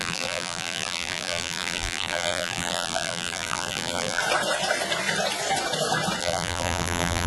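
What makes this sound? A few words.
fountain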